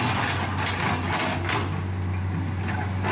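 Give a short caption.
Komatsu PC210LC hydraulic excavator's diesel engine running steadily, with irregular sharp clanks and scrapes from the steel bucket as it digs and moves soil.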